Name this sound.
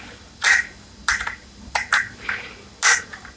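screwdriver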